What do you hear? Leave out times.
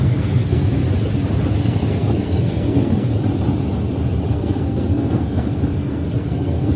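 Freight cars rolling past on the rails: a steady, low rumble of steel wheels on track.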